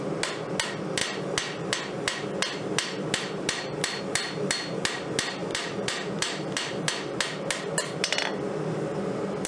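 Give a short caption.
Hand hammer forging a hot bar of 5160 spring steel on an anvil into a knife blade.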